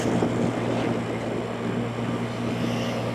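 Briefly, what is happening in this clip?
Motorbike engine running at a steady pitch while riding.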